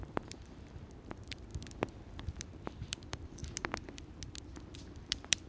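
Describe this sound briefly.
Wood campfire crackling and popping at irregular intervals, some pops sharp and loud, over a low steady rumble of the flames.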